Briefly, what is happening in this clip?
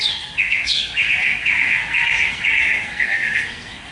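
Several songbirds singing in a dawn chorus: quick, repeated chirping trills overlapping one another.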